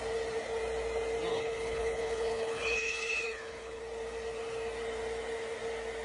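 A hair dryer blowing steadily, with a constant hum, while a cat meows once about two and a half seconds in: a single call that rises and then falls in pitch.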